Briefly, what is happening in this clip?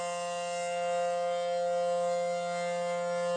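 ACA Howler rotating civil defense siren sounding a steady tone, swelling and fading slightly as its horn turns.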